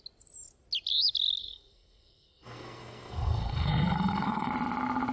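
Two short runs of high, bird-like chirping, then after a second of near silence a loud roar that builds up and rises in pitch, the loudest sound here.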